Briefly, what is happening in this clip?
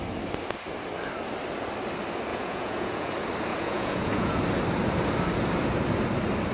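Wind blowing over the microphone.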